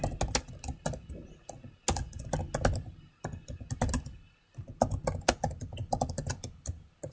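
Typing on a computer keyboard: quick runs of faint key clicks with brief pauses between them.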